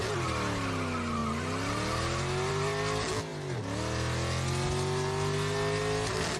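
Race car engine revving hard. Its pitch dips, then climbs steadily, drops sharply about three and a half seconds in as if changing gear, climbs again and drops once more near the end.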